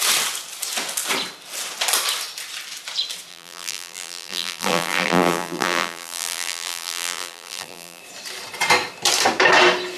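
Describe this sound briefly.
Kitchen handling sounds: a refrigerator drawer sliding, a plastic bag of vegetables rustling and crinkling, and items knocking on a wooden cutting board.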